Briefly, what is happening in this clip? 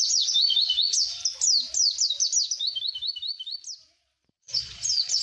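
White-eye (pleci) singing.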